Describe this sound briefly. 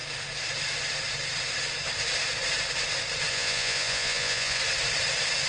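Steady wind and road noise with a low engine hum from a motorcycle cruising at an even speed, as picked up by a mounted action camera.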